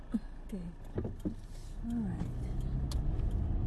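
Car pulling out from a stop and accelerating, heard inside the cabin: engine and road rumble grow louder from about two seconds in. A few short sliding tones sound in the first second and a half.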